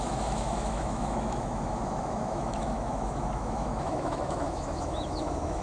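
Steady outdoor rushing noise, with a couple of faint, short, high bird calls about five seconds in.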